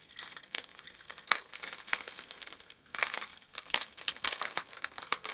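Crackling and crunching of a spider plant's root-bound root ball being handled and pulled loose from its pot, roots and gritty soil mix rustling and snapping in many quick bursts.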